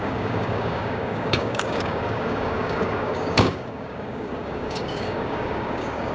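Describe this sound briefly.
Heavy-duty tow truck's diesel engine running steadily.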